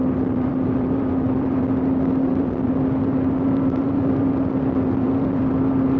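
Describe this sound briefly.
Honda CBR650R's inline-four engine running at a steady cruise.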